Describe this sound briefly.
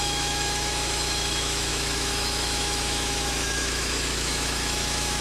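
Woodland Mills HM130MAX bandsaw mill's gas engine running at steady speed.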